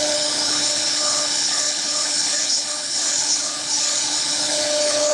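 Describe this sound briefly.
A CNC router spindle is running at high speed while its bit carves a wooden door panel. It makes a steady whine over the hiss of cutting, and one of its tones comes and goes as the bit moves through the wood.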